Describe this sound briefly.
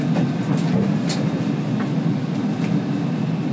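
C20 metro train running along the track with a steady low rumble from the wheels and running gear. Scattered clicks and knocks come through.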